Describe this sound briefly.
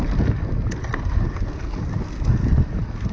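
Mountain bike rolling over dirt singletrack: wind noise on the microphone over a low tyre rumble.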